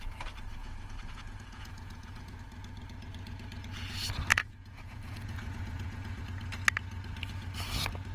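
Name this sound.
motorcycle engine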